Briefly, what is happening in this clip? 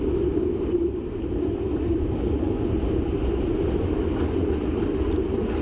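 Kurobe Gorge Railway narrow-gauge train running through a tunnel, heard loud and steady from inside an open-sided carriage: the wheels on the rails and the car's running noise.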